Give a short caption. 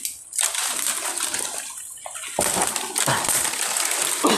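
Leaves rustling and dry twigs and branches snapping as someone pushes through dense brush, with a scatter of sharp cracks.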